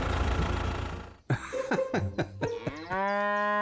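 A steady low motor rumble fades out about one and a half seconds in. A few short clicks follow, then a cow's single long moo fills the last second, rising, holding and dropping off at the end. The moo is the loudest sound.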